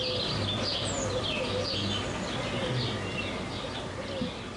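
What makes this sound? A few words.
bird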